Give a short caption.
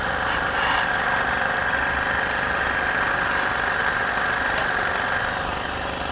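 Small steam engine running fast on steam from a home-built kerosene-gel-fired vertical boiler: a steady, rapid chuffing hiss, its exhaust steam piped up the boiler chimney to draw the fire.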